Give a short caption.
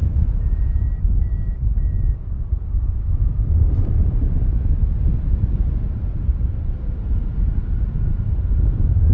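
Airflow buffeting the microphone in paraglider flight.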